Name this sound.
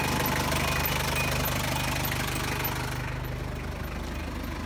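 diesel engine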